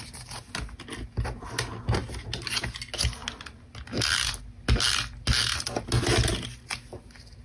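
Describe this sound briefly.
A handheld adhesive tape runner drawn across card stock in four groups of several quick strokes, with paper and card handled more quietly between the groups.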